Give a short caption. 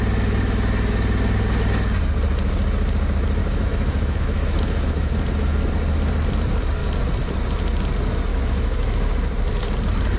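Honda Africa Twin CRF1100L's parallel-twin engine running at low speed as the motorcycle is ridden.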